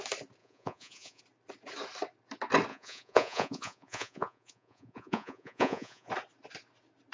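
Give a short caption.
A 2017-18 Panini Prizm basketball jumbo hobby box being torn open by hand and its foil-wrapped packs pulled out: a quick, irregular run of cardboard tearing and foil crinkling.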